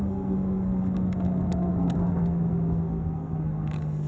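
BMW M3 Competition's twin-turbo inline-six heard from inside the cabin on track, its engine note sinking slowly and smoothly in pitch as the revs fall, over a steady low road rumble.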